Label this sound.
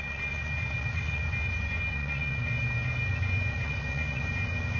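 diesel locomotive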